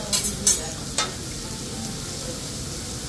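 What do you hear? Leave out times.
Food sizzling on a teppanyaki grill.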